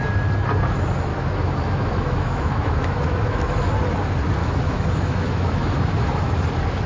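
Steady low rumble of idling engines at a boat ramp, with a brief thin whistle-like tone near the start.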